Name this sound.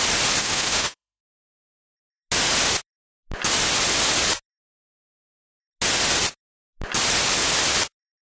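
static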